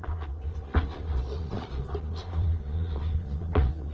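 Handling noise: a low rumble from the camera being held and moved about close up, with a few faint clicks.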